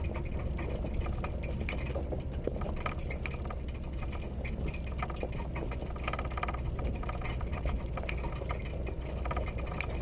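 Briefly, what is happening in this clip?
Subaru Forester driving slowly over a rocky dirt trail: a steady low engine and tyre rumble with constant irregular rattling and knocking, from the camera's shaky roof-basket mount shaking over the bumps.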